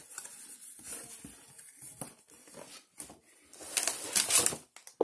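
Cardboard box being opened by hand and the drill and its power cord lifted out: irregular rustling, scraping and small clicks, busiest about four seconds in.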